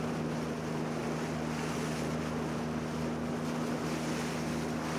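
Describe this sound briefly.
A motorboat's engine running at a steady hum, under wind buffeting the microphone and water rushing along the hull.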